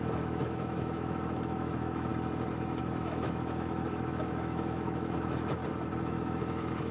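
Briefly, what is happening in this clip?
Kubota 27 hp compact tractor's diesel engine running at a steady speed, heard close up from the driver's seat.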